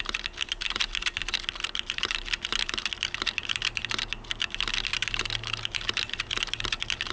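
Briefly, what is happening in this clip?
Typing on an XD84 75% mechanical keyboard in a top-mount aluminium case: a fast, continuous stream of key clicks and bottom-outs.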